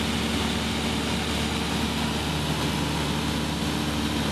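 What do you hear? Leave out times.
Steady drone of a high-wing light aircraft's propeller engine, heard from inside the cabin.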